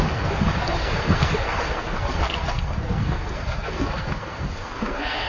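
Small sea waves lapping against stones, under a steady low rumble of wind on the microphone; a brief faint high call sounds about four and a half seconds in.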